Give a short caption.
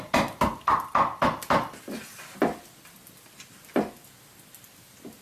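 Walnuts being pounded in a mortar with a wooden pestle.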